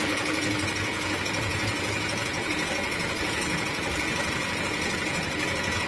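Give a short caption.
Singer Simple portable electric sewing machine running steadily under the foot pedal, stitching a dense crescent-moon decorative stitch at a 0.5 stitch length.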